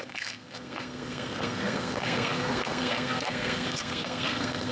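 Close-up chewing of crisp raw lettuce: a run of many small, irregular crunches with the mouth closed, and a faint steady hum underneath.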